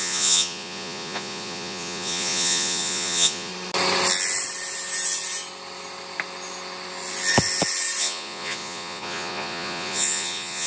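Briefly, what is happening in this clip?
Motor of a combination woodworking machine's table saw running with a steady hum.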